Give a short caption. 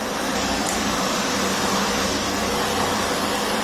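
Hand-held gas torch flame rushing steadily as it heats a metal ring on a soldering block.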